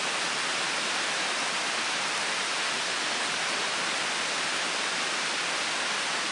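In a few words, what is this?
rain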